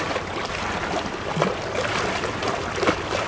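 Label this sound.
waves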